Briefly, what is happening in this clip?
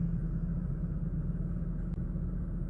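Low, steady vehicle rumble heard from inside a stopped car with its engine idling, with traffic passing through the intersection.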